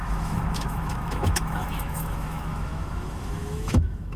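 Steady hum of a car idling, heard from inside the cabin, with a few light clicks and jingles and one sharp knock about four seconds in.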